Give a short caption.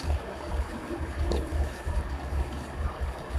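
Close-miked eating of ramen noodles: chewing and wet slurping sounds, with a few sharp clinks of a metal fork and spoon against the bowl.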